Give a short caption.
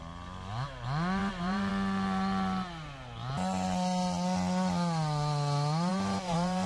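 Chainsaw cutting into a rubber tree trunk.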